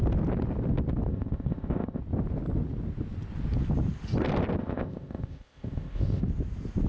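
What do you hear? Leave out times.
Wind buffeting the microphone in loud, uneven gusts, with brief lulls.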